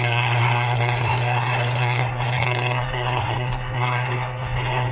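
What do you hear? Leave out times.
Motorcycle engine running at a steady pitch during a ride, a strong unchanging low hum that holds for the whole stretch.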